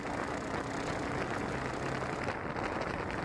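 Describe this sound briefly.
Kawasaki KLR650's single-cylinder four-stroke engine running under way, with heavy wind rushing over the handlebar-mounted phone's microphone.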